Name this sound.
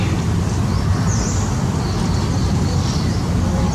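bird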